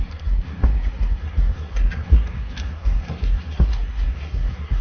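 A low, uneven rumble with a few light clicks and taps of parts being handled on the engine's intake manifold.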